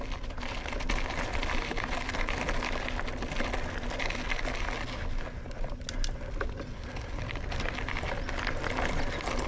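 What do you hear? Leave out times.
Mountain bike rolling along a gravel and dirt single-track: a continuous crunch and rattle of the tyres and bike over the rough surface, full of small clicks.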